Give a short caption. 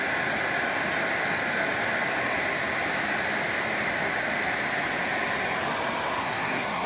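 Protek UNICO TT CNC milling machine milling closed-cell foam, its spindle and suction extraction running.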